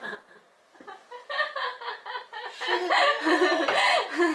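A woman laughing in several short bouts that rise and fall, starting about one and a half seconds in.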